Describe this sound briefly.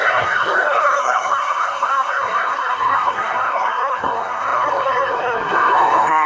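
Several fire-truck sirens wailing at once, their pitches rising and falling out of step with each other.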